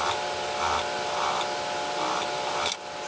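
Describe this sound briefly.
Suit fabric and lining rustling and rubbing as they are handled at the sewing machine, over a steady hum.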